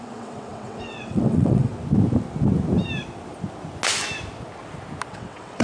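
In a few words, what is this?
rifle shot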